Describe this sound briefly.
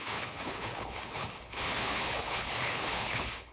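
A takeaway bag crinkling and rustling as it is pulled open around a fried-chicken box.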